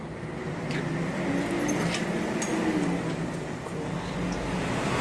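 Steady low hum of motor traffic or an idling engine, with a few faint clicks.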